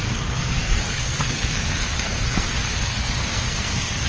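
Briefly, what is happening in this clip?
Steady outdoor background noise: a low rumble and a constant high hiss, with a few faint ticks and no clear single event.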